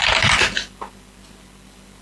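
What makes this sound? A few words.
keyboard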